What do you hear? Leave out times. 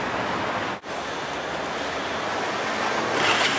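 Street traffic noise: a steady rush of passing cars.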